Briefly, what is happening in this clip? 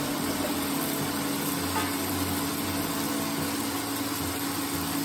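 Tomato-and-spice masala sizzling as it fries in a non-stick pan, over a steady low hum.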